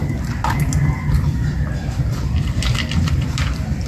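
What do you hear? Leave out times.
A dog eating dry kibble from a plastic bowl: irregular crisp crunches and clicks of teeth and kibble against the bowl, with a steady low rumble underneath.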